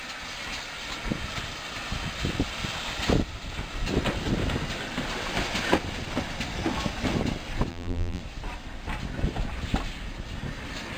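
GWR 5600 class steam tank locomotive No. 5637 rolling slowly past close by, a steady rumble with irregular knocks and clanks from its wheels on the rails.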